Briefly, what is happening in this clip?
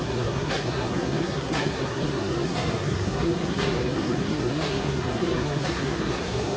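Cooking oil pouring in a steady stream into a stainless steel commercial deep fryer, over a steady mechanical hum with one held tone.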